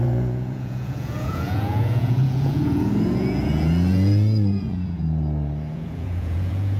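Car engine accelerating, its pitch climbing over a few seconds and falling away about four and a half seconds in, then rising briefly again before settling to a steady run.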